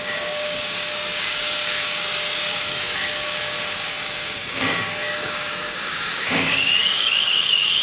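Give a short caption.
1875 Baldwin 2-6-0 steam locomotive Glenbrook hissing steadily with steam.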